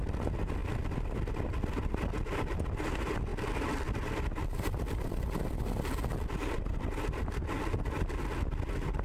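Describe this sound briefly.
Steady wind rush buffeting the microphone of a camera on a moving road bike.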